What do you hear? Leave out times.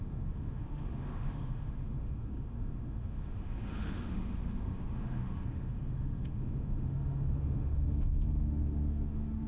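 Car engine and tyre noise heard from inside the cabin while driving slowly on a winding mountain road.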